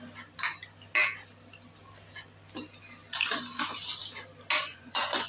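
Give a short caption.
Sticks being washed by hand in a shallow steel plate of water.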